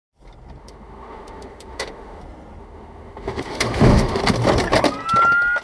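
Car collision at an intersection: street traffic noise, then a loud crunch of impact about three and a half seconds in, followed by knocks and clatter and a short, slightly rising held tone just before the sound cuts off.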